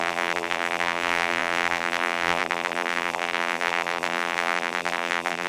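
Audience applauding steadily at the end of a talk: many hands clapping at once.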